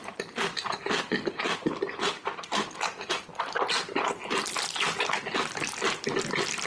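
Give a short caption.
Close-miked mukbang eating: a large mouthful of black-bean sauce noodles (jajangmyeon) and crunchy cabbage kimchi chewed rapidly, with a dense, irregular run of wet chewing and crunching.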